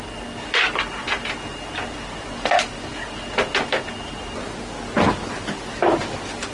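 Irregular knocks and clunks of objects being handled and set down, about eight in all, the loudest about a half and two and a half seconds in.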